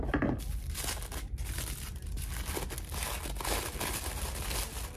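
Thin black tissue paper being crinkled and pulled open from around a small cosmetic item. The paper rustles continuously from about a second in, after a short, louder sound near the start.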